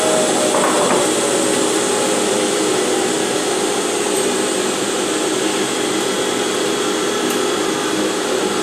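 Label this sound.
jointer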